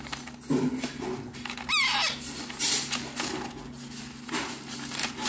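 Parrot chick being hand-fed formula from a dropper, giving soft squeaks and a short rising chirp about one and a half seconds in, with a few faint clicks, over a steady low hum.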